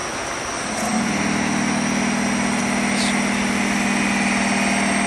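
An E.656 electric locomotive standing with its auxiliary machinery humming; about a second in, an auxiliary motor starts up and runs with a steady hum. A brief high squeak sounds about three seconds in.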